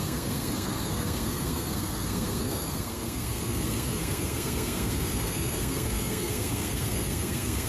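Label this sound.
waterfall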